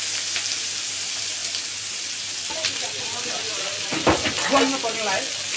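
Bara patties and bone marrow balls sizzling steadily in oil on a hot flat griddle, with a louder knock or two about three and a half seconds in.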